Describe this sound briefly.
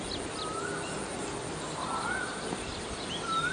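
Open-air background over a steady hiss.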